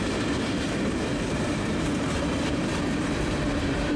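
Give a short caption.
Freight train cars rolling steadily past over a grade crossing, their wheels rumbling and clacking on the rails, with a steady low tone running underneath.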